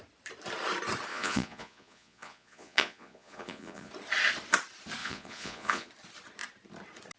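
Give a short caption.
A cardboard box being slit open with a knife and its flaps and lid handled: irregular scraping and slicing noises with scattered knocks of cardboard.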